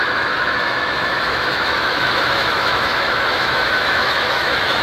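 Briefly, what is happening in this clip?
An O-gauge model passenger train, led by two GG1 electric locomotives, running past on three-rail track with a steady rolling rumble of wheels and motors.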